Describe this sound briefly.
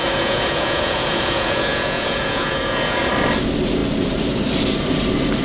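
Malachite being ground and polished on a bench machine's spinning polishing wheel: a steady rubbing and grinding over the machine's running motor.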